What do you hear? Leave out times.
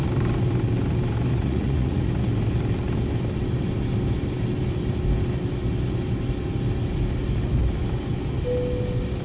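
Airbus A350 jet engines at takeoff thrust, heard from inside the cabin: a steady roar with a constant whine over it as the airliner leaves the runway and climbs.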